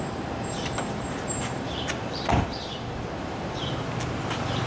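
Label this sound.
car door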